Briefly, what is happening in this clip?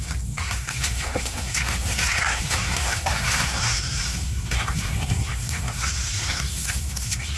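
Splashing and sloshing of hands and feet in shallow paddy water among rice plants as fish are groped for by hand, over a steady low rumble.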